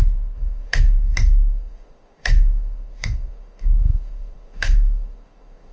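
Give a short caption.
Small metal reel parts and hand tools clicking and tapping on a workbench while a Penn Spinfisher 750SS spinning reel is taken apart by hand. There are about a dozen irregular sharp clicks, most with a dull knock.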